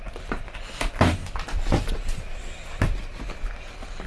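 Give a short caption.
Cardboard shipping box being handled on a tabletop.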